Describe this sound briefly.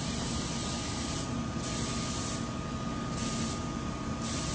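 Gravity-feed paint spray gun hissing as it sprays, the hiss cutting out briefly about a dozen times as the trigger is released between passes, over a steady low hum.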